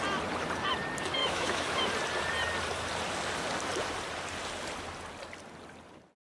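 Ocean surf washing onto a beach, a steady rush of water with a few short high chirps over it, fading out near the end.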